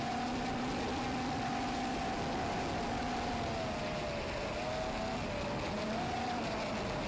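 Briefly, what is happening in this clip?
FPV racing quadcopter's brushless motors and propellers whining in flight, heard from the onboard camera.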